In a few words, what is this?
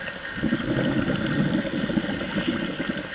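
scuba bubbles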